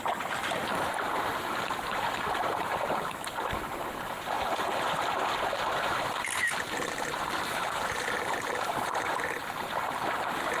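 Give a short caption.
Shallow river water splashing and sloshing as African wild dogs run and wade through it, with a steady trickle of flowing water underneath.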